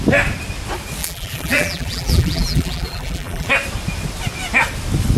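A dog barking a few times, short single barks spread out with gaps between them. A single sharp click sounds about a second in.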